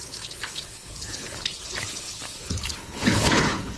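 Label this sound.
sink tap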